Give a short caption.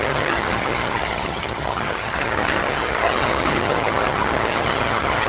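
Sea waves washing against shore rocks, a steady surf wash, with wind on the microphone.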